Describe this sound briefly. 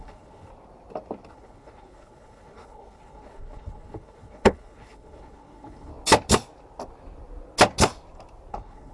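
Cordless nailer firing nails into wooden planter boards.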